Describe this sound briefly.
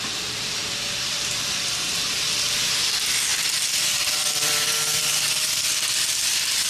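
KATO E531 N-scale model commuter train running along the track.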